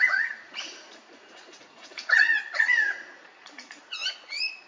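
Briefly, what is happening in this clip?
Male superb lyrebird singing during its display: a varied run of sharp whistles and down-slurred calls.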